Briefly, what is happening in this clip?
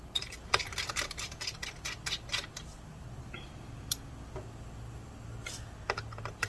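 Small precision screwdriver with a pentalobe 0.8 bit turning out tiny screws from a MacBook Pro's antenna bar: bunches of light metal clicks and ticks.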